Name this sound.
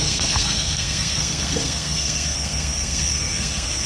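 cow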